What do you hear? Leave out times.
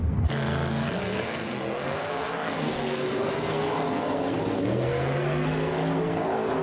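Drag race car engines revving, their pitch swinging up and down over a loud rushing noise.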